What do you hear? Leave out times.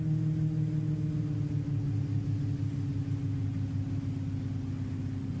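Small piston-engine propeller plane heard from inside the cockpit.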